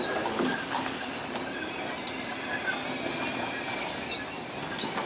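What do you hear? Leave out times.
Small tracked robot driving over a plywood board: high-pitched squeaks and a thin whine from its drive motors and tracks.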